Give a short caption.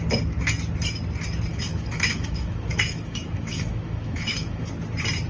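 Foam-padded nunchaku spun in circles with one hand.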